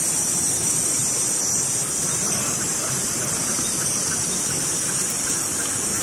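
Steady high-pitched chorus of insects, with a low background rumble beneath it and a faint click near the end.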